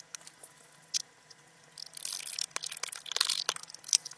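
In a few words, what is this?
toothpick scraping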